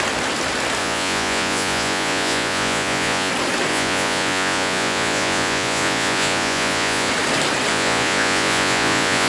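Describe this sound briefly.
Steady rain falling on wet ground and puddles.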